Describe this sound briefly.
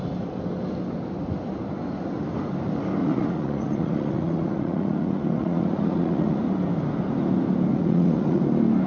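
Jet airliner on landing approach.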